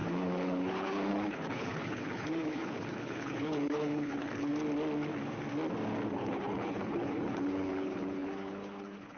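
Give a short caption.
Rally car engine being driven hard down a gravel mountain pass.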